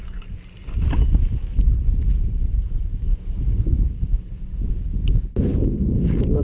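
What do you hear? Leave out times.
Wind buffeting the microphone, a loud, low, uneven rumble, with a few brief clicks.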